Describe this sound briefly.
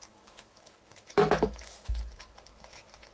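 Close-up mouth sounds of chewing a burger: irregular crisp crunches and smacks, a few of them sharp and loud.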